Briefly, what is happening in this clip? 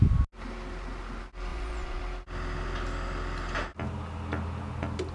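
Dark engine oil pouring from a drain pipe into a container: scattered faint ticks over a low steady rumble, broken off abruptly several times.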